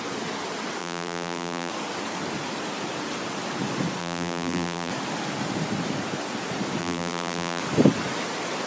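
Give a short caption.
Fast mountain stream rushing steadily over rocks, a constant even roar of water. A few short thumps stand out above it.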